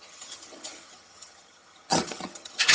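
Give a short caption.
Light clicks and rubbing of a wooden skewer being shifted and adjusted in a foam-board frame.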